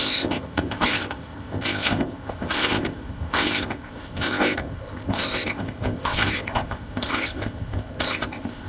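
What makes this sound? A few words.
ratchet wrench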